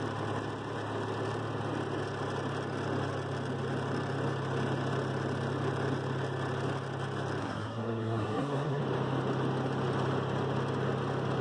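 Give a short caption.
Small engine of a miniature park train's locomotive running steadily as the train travels along the track: a low hum over a broad rushing noise.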